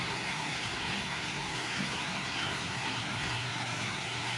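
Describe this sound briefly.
A New Holland crawler combine harvester's diesel engine and threshing machinery running steadily as it harvests rice, a continuous mechanical drone with no change in level.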